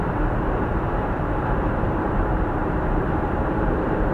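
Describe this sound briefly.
Steady road and engine noise from a car driving along, heard from inside the cabin through a dash-cam microphone.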